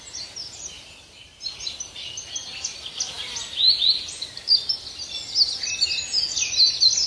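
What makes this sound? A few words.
birds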